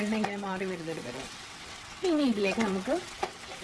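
Chopped onions sizzling in oil in a frying pan, stirred with a wooden spatula. A person's voice talks over it and is louder than the frying, with a long drawn-out word in the first second and a short phrase about halfway through.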